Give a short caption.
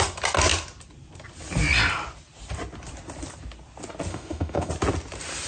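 Handling noises from unpacking a collectible doll and its packaging.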